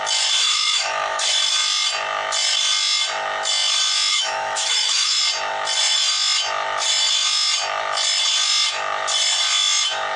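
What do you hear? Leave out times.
Electric motor-driven grinding wheel running steadily while the teeth of a bandsaw blade are ground one at a time.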